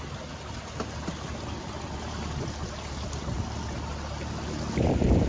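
Outboard motor running steadily on a Kimple Hunter 420 aluminium boat under way, with water rushing along the hull. The rushing, splashing noise grows louder near the end.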